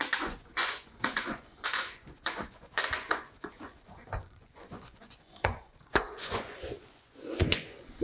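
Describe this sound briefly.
Hand metal snips cutting painted roofing sheet metal.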